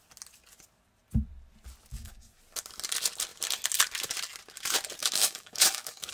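A single thump about a second in, then a trading card pack's wrapper being torn open and crinkled for several seconds.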